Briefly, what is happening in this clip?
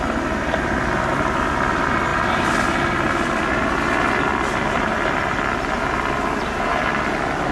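Helicopter overhead, a steady unbroken drone of engine and rotor.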